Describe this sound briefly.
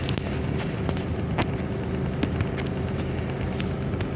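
Steady low rumble of a car's cabin, with sharp clicks and taps at irregular intervals.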